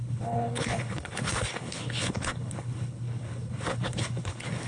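Scattered knocks and bumps of uneven spacing, from a phone being handled and moved about, with the loudest bump near the end. A short voiced sound comes about half a second in, over a steady low hum.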